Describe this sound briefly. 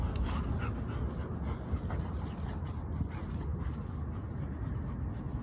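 A cane corso and a black Labrador play-wrestling, making dog sounds and scuffling over a steady low rumble.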